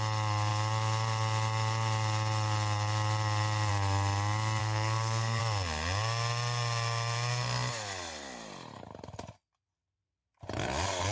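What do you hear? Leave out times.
Homelite XL two-stroke chainsaw running steadily as it cuts through a large log.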